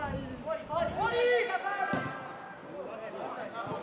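Football players calling and shouting to each other during play, with a single sharp knock about two seconds in.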